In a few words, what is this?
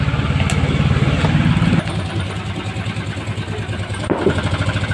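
engine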